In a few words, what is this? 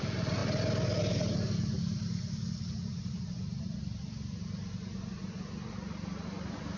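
vehicle engine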